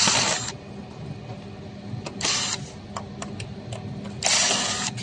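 Electric screwdriver running in three short bursts about two seconds apart, driving the screws that hold a car navigation screen assembly, with small clicks of parts being handled in between.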